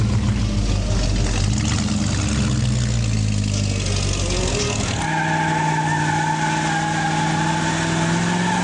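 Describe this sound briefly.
Classic American cars pulling away, engines rumbling low.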